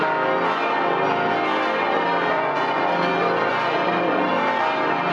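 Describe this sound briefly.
Full peal of the Stiftskirche Herrenberg's twenty swinging church bells ringing together: a dense, continuous, unbroken mass of overlapping bell strikes, heard from right among the bells in the belfry.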